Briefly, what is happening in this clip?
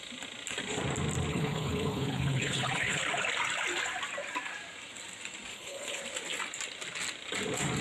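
Toshiba VH-H95MN twin-tub washing machine agitating a load of clothes in its wash tub.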